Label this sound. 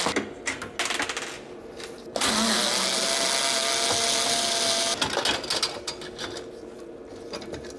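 electric screwdriver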